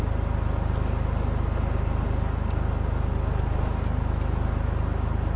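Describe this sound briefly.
Tractor engine running steadily under load, driving the hydraulic pump of a trailer-mounted FTG FB42 timber crane.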